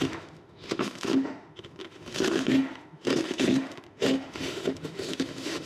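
Utility knife slitting the packing tape of a tape-wrapped parcel, the wrapping crinkling and tearing in a string of irregular rips, loudest about two and a half and three and a half seconds in.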